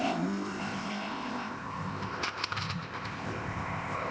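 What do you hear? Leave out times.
Several sports cars accelerate hard past one after another, their engines revving up through the gears with rising pitch that drops back at each shift.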